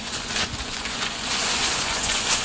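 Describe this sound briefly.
A long dead log being lifted and dragged through dry leaf litter and past young spruce branches.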